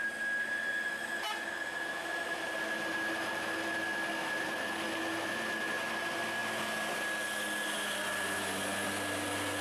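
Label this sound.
truck engine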